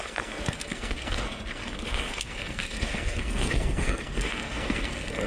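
Mountain bike rolling down a rough dirt trail: tyres running over dirt and roots with frequent sharp clicks and knocks from the bike, over a low wind rumble on the microphone.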